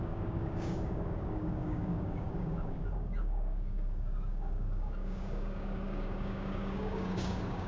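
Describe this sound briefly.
Side-loader garbage truck's diesel engine running steadily.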